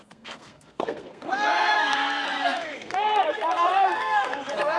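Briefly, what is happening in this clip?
Soft tennis rally.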